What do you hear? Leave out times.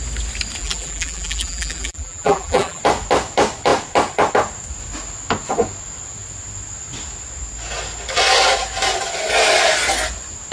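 Hammer driving roofing nails through a corrugated roof sheet into the wooden frame beneath.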